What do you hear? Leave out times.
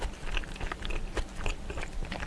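Close-miked mouth sounds of a person biting and chewing smoked salmon: many quick, wet clicks.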